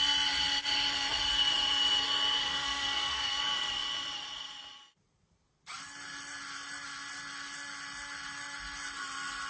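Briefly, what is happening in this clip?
Small electric Circuitcube motors and plastic gearing of a LEGO model shunter whining steadily, in four stretches broken by short silences; in the third stretch the pitch wavers up and down.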